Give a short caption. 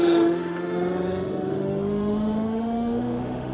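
Ford Mustang accelerating hard, its engine revving up in repeated rising pulls through the gears.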